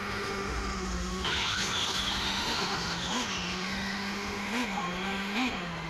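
Small engine idling steadily, its throttle blipped briefly about once a second from about halfway in. A louder rushing noise rises over it for a couple of seconds near the start.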